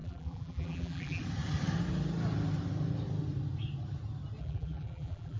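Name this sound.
rumble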